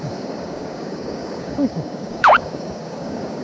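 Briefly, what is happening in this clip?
Swollen mountain stream rushing steadily over rocks and riffles.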